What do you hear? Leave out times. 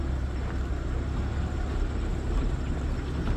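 Vehicle engine running steadily with rumbling road noise on a rough off-road track.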